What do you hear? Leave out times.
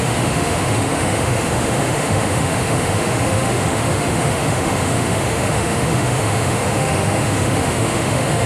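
Steady airliner cabin noise in cruise flight: a constant rush of engine and airflow over a low hum.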